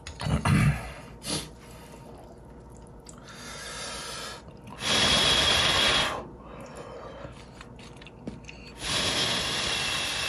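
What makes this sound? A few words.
noodle slurping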